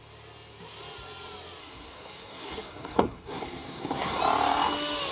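Power drill with a 1/4-inch bit drilling holes through the glove-compartment panel, its motor whine rising and falling in pitch. It is loudest in the last second or so and stops suddenly near the end.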